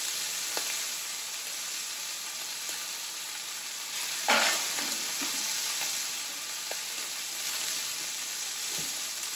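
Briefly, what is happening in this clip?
Eye of round steaks searing in hot vegetable oil in a cast iron skillet: a steady sizzle.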